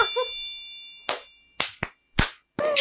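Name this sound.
ding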